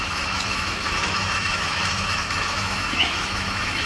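Steady low hum with a hiss behind it, the background noise of a room picked up by a phone microphone, with a faint brief sound about three seconds in.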